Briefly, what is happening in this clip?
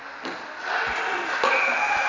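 Ice hockey play in an echoing rink: a series of sharp clacks and bangs from sticks and puck hitting the ice and boards.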